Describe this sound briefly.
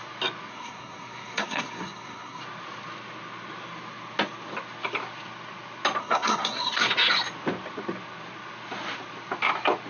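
Scattered metal clicks, clinks and knocks of a wood lathe being re-rigged by hand: the drive spur and tailstock centre are taken off, a four-jaw chuck is fitted and the wooden blank is clamped in its jaws. A steady low hum runs underneath.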